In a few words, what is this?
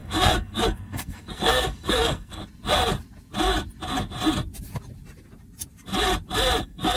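serger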